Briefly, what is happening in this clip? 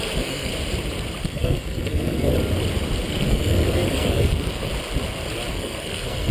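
Strong wind buffeting the microphone, steady throughout, over water rushing and splashing along the hull of a sailboat heeled and moving fast under sail.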